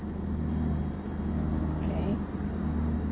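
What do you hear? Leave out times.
Steady low room hum with a few light clicks and ticks of steel instruments and suture packaging being handled.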